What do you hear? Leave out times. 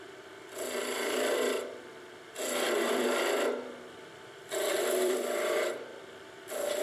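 Wood lathe running with a steady hum while a skew chisel cuts the spinning wood, shaping coves and beads.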